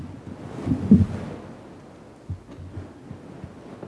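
Microphone handling noise: a few muffled low thumps with a brief rustle, the loudest about a second in, and a softer thump a little later.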